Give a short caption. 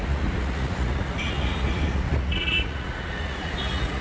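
City road traffic heard from a moving vehicle: a steady engine and road rumble, with vehicle horns tooting several times in short blasts.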